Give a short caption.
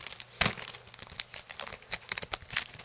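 Plastic trading-card pack wrappers crinkling and crackling in the hands as a protectively wrapped card is unwrapped.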